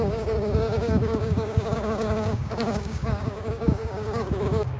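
A flying insect buzzing close by, its pitch wavering. It breaks off briefly about two and a half seconds in, then stops suddenly near the end.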